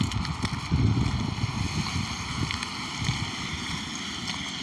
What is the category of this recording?
Sound effects > Vehicles